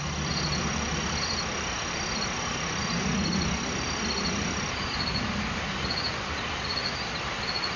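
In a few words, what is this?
cricket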